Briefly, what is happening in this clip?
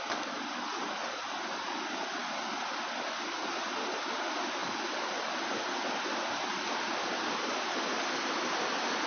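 Rushing water of a rocky stream: a steady hiss that grows gradually louder.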